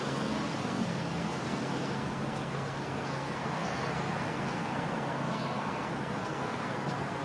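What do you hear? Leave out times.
Steady road traffic rumble.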